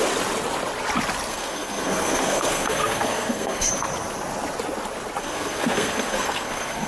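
Shallow stream water running and lapping among rocks, with scattered small splashes and clicks as spot-necked otters move through it. A brief high squeak about three and a half seconds in.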